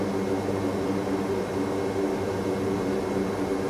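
Turboprop engines of an HC-130J Combat King II running at a steady pitch, heard inside the cockpit as an even hum.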